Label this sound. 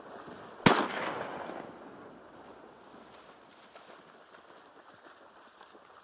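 shotgun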